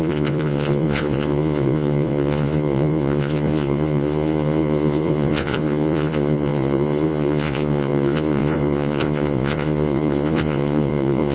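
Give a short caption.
Bicycle riding at speed: wind on the microphone and tyre noise on the paved path, with frequent short knocks from bumps.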